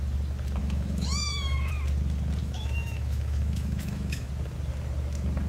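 Cats purring steadily while kittens nurse, with two short high-pitched kitten mews about one and a half and two and a half seconds in. There are a few faint clicks near the middle.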